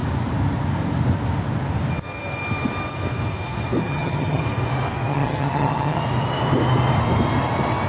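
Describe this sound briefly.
Alstom Citadis Dualis tram-train with a steady electric whine over a low rumble. The whine drops out briefly.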